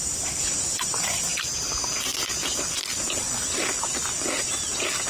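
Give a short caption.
Eating grilled fish and lettuce by hand.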